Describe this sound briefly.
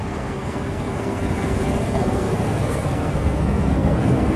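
Road traffic running steadily.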